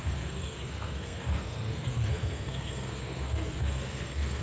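Outdoor ambience at a swamp pond: wind buffeting the microphone in low, uneven gusts, over a steady high-pitched whine, with a few faint bird chirps.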